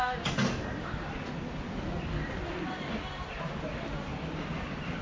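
Outdoor street ambience: a person's voice briefly at the start, a single sharp knock about half a second in, then a steady low murmur of the surroundings.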